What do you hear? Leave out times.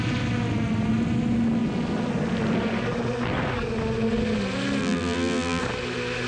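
Traxxas Aton quadcopter's motors and propellers whining steadily, picked up close by the GoPro riding on the drone, with a low rush of wind.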